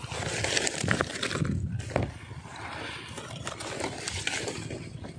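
Grass and dry stalks rustling and scuffing as someone moves through the bank vegetation, with a few short sharp clicks about one to two seconds in, over a low rumble of wind on the microphone.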